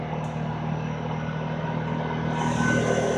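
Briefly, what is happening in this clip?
Kawasaki Teryx S LE side-by-side's V-twin engine running steadily as it drives along.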